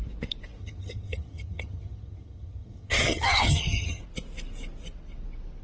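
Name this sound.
breathing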